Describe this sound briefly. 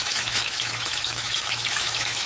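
A whole pompano shallow-frying in hot oil in a nonstick pan: a steady sizzle with fine crackling.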